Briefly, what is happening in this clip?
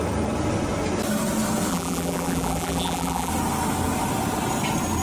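Steady hiss and low hum of a street-stall cooking setup: food frying on a large steel griddle over a stove, with a few light clicks of the ladle on the pan.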